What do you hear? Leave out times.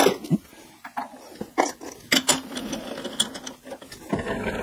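Hand work on a stopped metal lathe's chuck: a chuck key turning and clicking in the jaws as a gear blank is clamped, with scattered light metal clicks and knocks.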